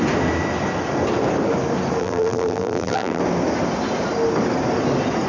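R62A subway train rolling slowly around curved yard track, its wheels clicking over the rails. A steady wheel squeal sounds from about one and a half seconds in to about three and a half seconds, and briefly again near the end.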